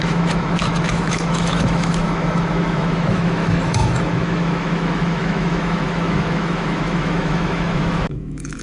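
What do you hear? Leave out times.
Small kitchen handling sounds: light clicks, taps and crinkles as a pack of pre-cut butter is opened and a pat is set on toast on a wooden cutting board.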